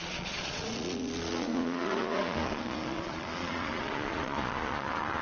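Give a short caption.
Audi RS6 Performance's twin-turbo V8 with a titanium Akrapovic exhaust accelerating hard past and away, its note rising, dropping at an upshift and rising again. Tyres hiss on the wet road.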